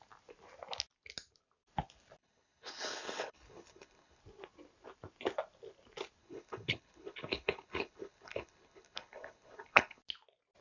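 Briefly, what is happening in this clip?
Close-miked chewing of a bite of Oreo cheese tart: a dense run of small crunches.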